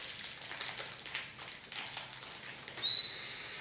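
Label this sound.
candy whistle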